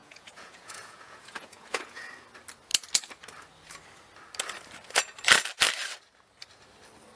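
Wrench working the half-inch bolts on an EGR valve: scattered sharp metallic clicks and clinks, with a pair about two and a half seconds in and the loudest cluster a little past halfway.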